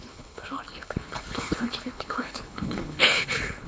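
Hushed whispering close to the microphone, with a louder breathy burst about three seconds in.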